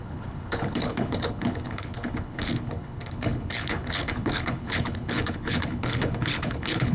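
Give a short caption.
Ratchet handle on a 10 mm socket clicking in quick, even runs while it tightens bolts into a plastic trunk base plate.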